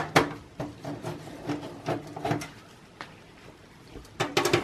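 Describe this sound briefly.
Screws being taken out of a desktop computer's power supply and the metal case being handled.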